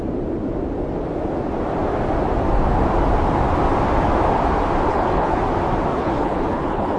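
Low rushing rumble of a snow avalanche's powder cloud pouring down a mountainside. It swells louder about two and a half seconds in, then slowly eases off.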